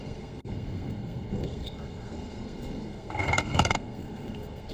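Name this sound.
cake tin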